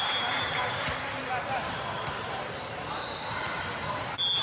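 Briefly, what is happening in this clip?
Indoor volleyball rally in a large, echoing sports hall.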